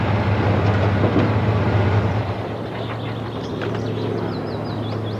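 Steady outdoor rumble, with small birds chirping quickly and repeatedly from about two and a half seconds in.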